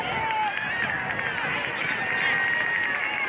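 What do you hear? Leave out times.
Many overlapping voices of players and spectators at a youth soccer match, calling and shouting, with no single clear speaker.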